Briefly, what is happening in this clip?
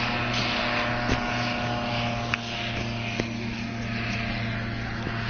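Small propeller engine of a powered paraglider (paramotor) droning steadily in flight.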